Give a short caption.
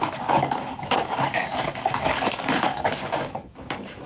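Cardboard blind-box packaging handled by hand.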